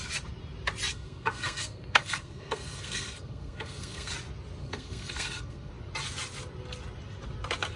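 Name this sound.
putty knife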